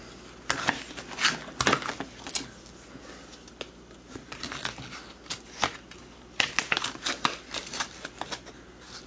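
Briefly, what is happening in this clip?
Handling noise: irregular clicks, taps and rustling of hard objects being moved about.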